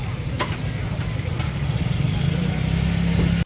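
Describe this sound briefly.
Busy outdoor market ambience.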